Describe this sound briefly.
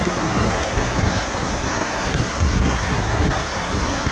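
Shallow river rushing over stones, a steady rush of water.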